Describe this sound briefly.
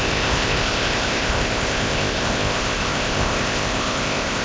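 Steady rushing of the Misol-Ha waterfall, a tall jungle waterfall plunging into a deep pool, heard as an even, unbroken hiss with a low rumble beneath.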